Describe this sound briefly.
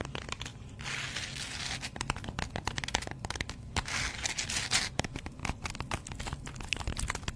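Close-miked crackling, crinkling and tearing as a dry, crunchy beige object is crushed and picked apart by long fingernails, a dense run of small crackles.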